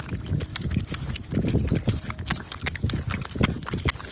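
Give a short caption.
Mangalitsa piglets eating at close range: wet chewing and smacking clicks throughout, mixed with low grunts.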